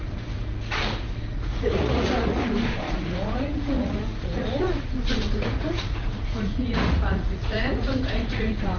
Neukölln, Berlin, Deutschland - Aldi supermarket
Ambience at Aldi supermarket, Kottbusser Damm. This was one of the cheap and ugly discounters, it was frequented by all sort of people and nationalities. It closed its doors in June 2012.